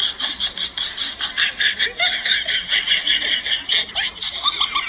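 High-pitched, rapid laughter, pulsing about six times a second without a break.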